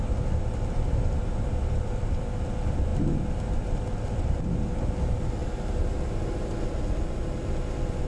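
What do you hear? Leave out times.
Cabin noise on the upper deck of a Volvo B5LH hybrid double-decker bus under way.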